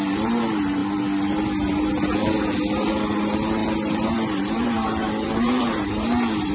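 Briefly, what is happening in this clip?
Turbocharged Honda F20B four-cylinder in a mid-engine Honda CRX, held at high revs while driving through sand dunes, heard from inside the stripped cabin; the engine note wavers slightly up and down as the revs shift.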